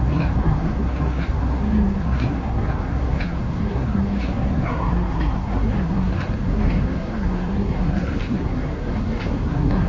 Mestni park, Slovenia - corners for one minute
one minute for this corner: Mestni park
Maribor, Slovenia